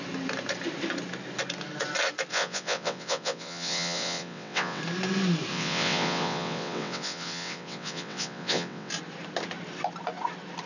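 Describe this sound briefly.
Hands working in the stripped-down engine bay of a Honda Silver Wing 600 scooter: frequent clicks, knocks and rattles of plastic covers and metal parts being handled, with stretches of scraping and rubbing, over a steady low hum.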